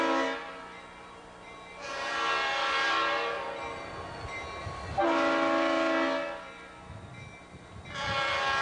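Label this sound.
train horn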